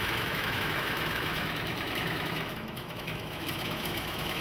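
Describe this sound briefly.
Black handwheel sewing machines running and stitching cloth.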